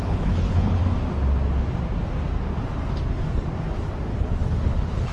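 A car driving along: a steady low road and engine rumble with an even rushing hiss.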